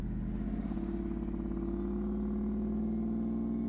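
Ford SVT Lightning's supercharged 5.4-litre V8 heard from inside the cab while driving, its note rising slowly and steadily as the truck accelerates.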